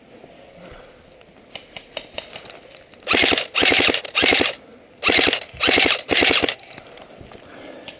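Airsoft electric gun fired on full auto in six short bursts, two groups of three, each a fast string of shots. Fainter scattered clicks come before and after the bursts.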